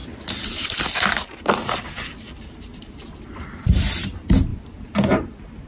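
Paper rustling and sliding as a printed paper cutout is handled on a tabletop, in short bursts. About three and a half seconds in come a few dull thumps as hands press it flat.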